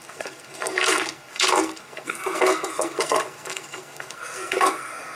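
Metal chain links and hard wooden toy blocks clinking and knocking together as a cut chain is worked loose with a cutting tool, in several short rattling bursts.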